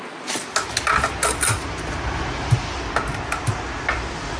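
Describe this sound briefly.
Footsteps on timber decking and the knocks and clicks of a spirit level and hand tool being carried and set against a fence post.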